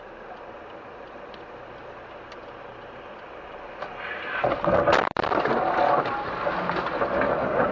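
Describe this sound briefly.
Dashcam audio from inside a car driving on a rain-soaked road, a steady hiss of wet tyres and rain.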